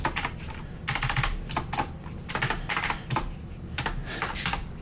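Typing on an old-school mechanical-switch keyboard with round typewriter-style keycaps: quick, irregular runs of clacking keystrokes.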